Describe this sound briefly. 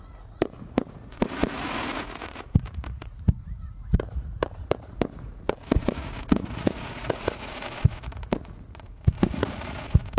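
Aerial fireworks launching and bursting in a rapid barrage.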